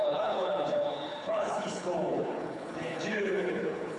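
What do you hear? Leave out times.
A man's voice speaking almost without pause.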